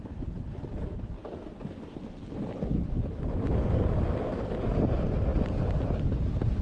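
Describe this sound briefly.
Wind rushing over the microphone together with the scrape of sliding over packed snow on a groomed ski run.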